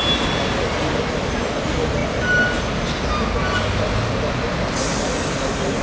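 Busy city intersection traffic: buses, taxis and trucks running as a steady rumble, with crowd voices mixed in. A few short high beeps come through, and a brief hiss about five seconds in.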